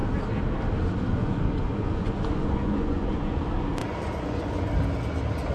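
Outdoor city ambience: a steady low traffic rumble with a faint engine hum, and people's voices in the background.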